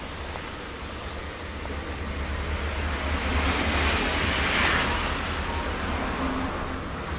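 Steady low hum of an industrial sewing machine's under-table motor running, with a broad rushing noise that swells to its loudest about four and a half seconds in and then fades.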